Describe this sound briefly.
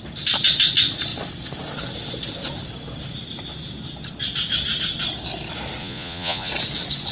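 Bali cattle drinking salt water from plastic buckets: irregular slurping and sucking at the water.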